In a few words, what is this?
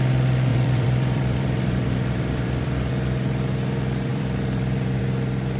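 tractor engine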